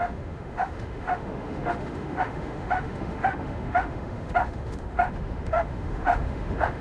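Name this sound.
dog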